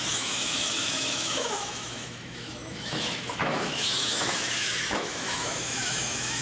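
Electric RC monster truck running on a concrete floor, its motor whining up and down in pitch with the throttle over the hiss of its tyres, with a sharp knock about three and a half seconds in as it goes over a jump ramp.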